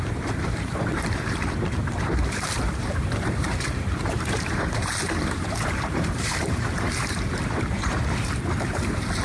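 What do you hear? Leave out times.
Wind buffeting the microphone in a steady low rumble, with short splashes or knocks a few times as water slaps against a small boat on choppy water.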